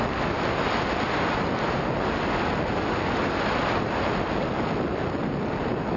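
Steady wind noise buffeting a helmet camera's microphone at riding speed, with no clear engine note through it.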